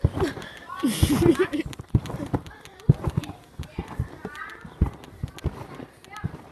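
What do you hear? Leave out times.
A child bouncing on a garden trampoline.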